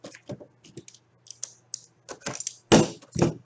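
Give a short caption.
A cardboard hockey card box being opened by hand.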